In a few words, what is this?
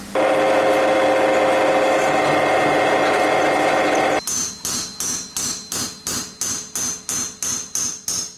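hammering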